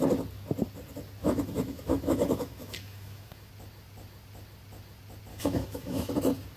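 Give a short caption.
Pen writing on a sheet of paper.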